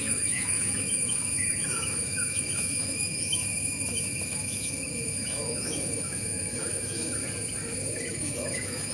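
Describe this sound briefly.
A steady outdoor insect chorus of several high ringing tones held without a break, with short scattered chirps over it.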